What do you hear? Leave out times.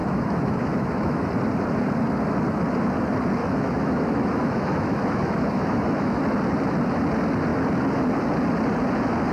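Steady driving noise of a car moving at road speed: engine hum mixed with tyre and wind noise in one even rush that does not change.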